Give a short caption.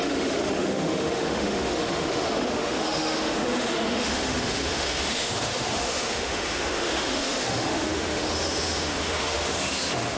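Steady din of a busy exhibition hall, with a few brief high whines that rise and fall, fitting electric RC drift car motors on the indoor track.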